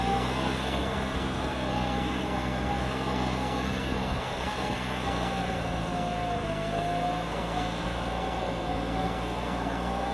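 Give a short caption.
Kubota M9540 tractor's diesel engine running steadily, with a high whine riding over the engine note.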